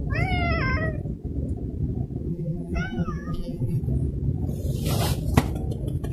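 Domestic cat meowing: short calls rising and falling in pitch about half a second in and again about two and a half seconds in. Rustling and a single sharp click follow in the last two seconds.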